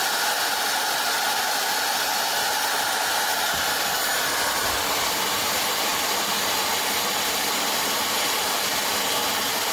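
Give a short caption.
Electric drill running continuously, spinning a twisted-wire tube brush against a rusty brake disc to scour off the rust and smooth the braking surface.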